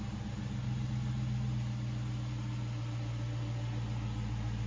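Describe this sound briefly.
Dodge Challenger's Hemi V8 idling steadily, the engine still cold from a cold start.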